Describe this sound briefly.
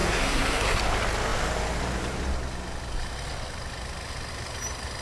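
Off-road 4x4 SUVs driving one by one through a shallow stream. The engines pull under load and grow louder as each vehicle comes close, with water splashing around the tyres as they pass.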